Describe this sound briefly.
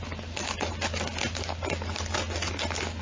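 Plastic snack bag crinkling and crackling as it is handled and opened.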